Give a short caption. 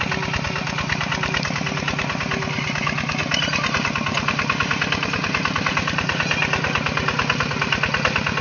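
Kubota RT140 Plus single-cylinder diesel engine of a two-wheel walking tractor running steadily with a fast, even chug while it pulls a disc plough through the soil.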